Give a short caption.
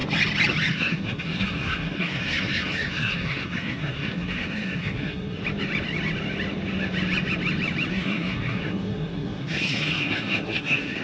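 Fishing reel being cranked to retrieve a lure.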